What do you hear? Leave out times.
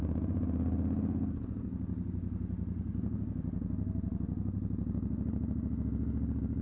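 Triumph Scrambler 1200 XC's 1200 cc parallel-twin engine running at low speed as the motorcycle rolls through an underground car park.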